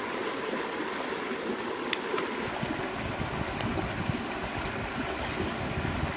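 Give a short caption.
Shallow river water running steadily over stones, with a few faint clicks.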